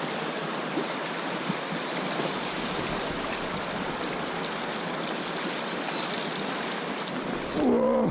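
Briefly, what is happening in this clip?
Steady rushing of fast, choppy river water and wind around a small inflatable boat.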